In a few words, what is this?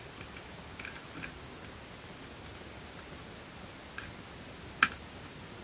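lock pick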